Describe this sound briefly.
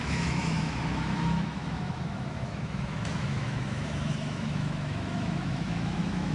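A go-kart lapping a track, its motor whine rising and falling in pitch as it speeds up and slows for the corners, over a steady low rumble.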